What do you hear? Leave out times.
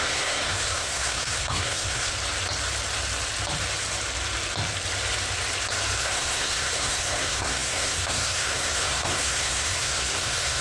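Diced chicken frying in hot oil in a wide pan, a steady sizzle.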